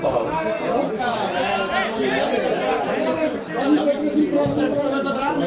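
Several people talking at once nearby, an indistinct chatter of voices.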